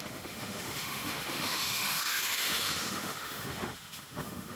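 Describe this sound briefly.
Sea wind buffeting the microphone in an uneven rumble.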